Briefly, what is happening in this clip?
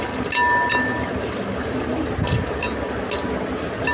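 Oil sizzling in a wide aluminium pan as garlic cloves, crushed ginger and coconut pieces fry.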